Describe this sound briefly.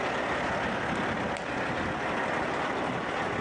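Semi truck's diesel engine running steadily, heard close beside the tractor and trailer.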